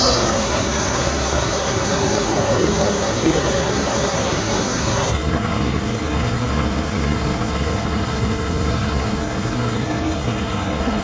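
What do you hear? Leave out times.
Heavy rain and rushing floodwater making a steady hiss.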